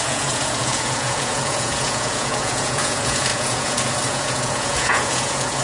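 Salmon fillets frying in a pan, a steady sizzle, with one sharp clack about five seconds in.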